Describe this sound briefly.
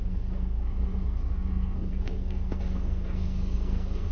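Scania K310UD double-decker bus's five-cylinder diesel engine running at a steady pitch, with a few faint clicks and rattles.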